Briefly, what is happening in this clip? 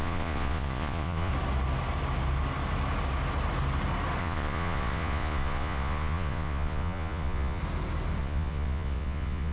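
Tour coach's engine idling close by, a steady low rumble.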